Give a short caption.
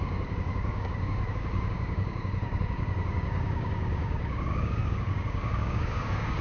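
Honda Africa Twin 1000's parallel-twin engine under way, its pitch climbing as it pulls through a gear and dropping sharply at each shift, several times over, over a steady low wind rumble on the microphone.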